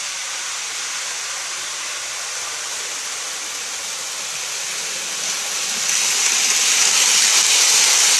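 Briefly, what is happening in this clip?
N-scale model train running on plastic viaduct track, its wheels and motor making a steady hissing rolling noise.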